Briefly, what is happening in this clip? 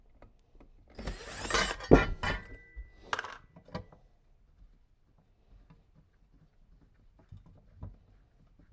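Metal parts and tools clinking and clattering on a workbench as a heater unit is dismantled.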